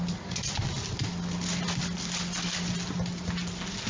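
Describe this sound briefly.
Two puppies playing on a tile floor: irregular claw clicks and scrabbling paws.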